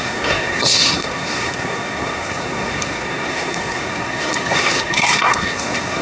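Cooked oysters being served out of a cast-iron pan onto plates: a utensil scrapes briefly about a second in, then clinks sharply against a plate with a short ring about five and a half seconds in, over a faint steady outdoor hiss.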